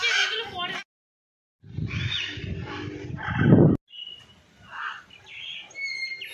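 Macaws squawking with harsh calls. The sound comes in a few short stretches split by sudden cuts, with a second of dead silence about a second in. Fainter, thinner calls follow in the second half.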